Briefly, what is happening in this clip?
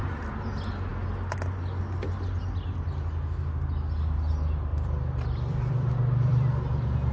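A vehicle engine running steadily.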